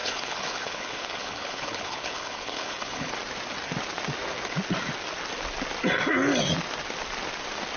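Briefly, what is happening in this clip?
Steady rain falling on a reservoir's water surface, an even hiss.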